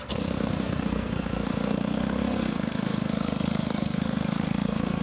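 Homemade mini tractor's small engine running loud and steady with a fast, even firing beat, heard close up from the driver's seat as the tractor drives. It cuts in abruptly about a third of a second in.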